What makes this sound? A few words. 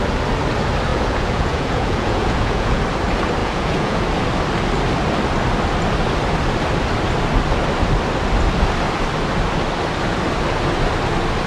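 rushing water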